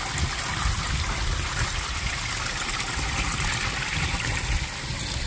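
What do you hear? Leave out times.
A small rocky creek trickling and burbling steadily over and between boulders.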